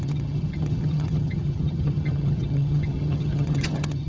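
Car interior noise while driving on a wet road: a steady low rumble of engine and tyres, with faint scattered ticks and a sharp click near the end.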